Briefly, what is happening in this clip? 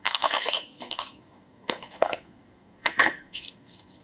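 Hard plastic toy cookware being handled: pieces knocked, scraped and set down, in short irregular bursts of clicks and rustling with pauses between.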